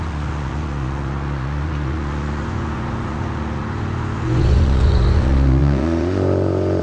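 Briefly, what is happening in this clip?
VW Golf 7.5 GTI's turbocharged 2.0-litre four-cylinder running through an FSW aftermarket exhaust: it idles steadily.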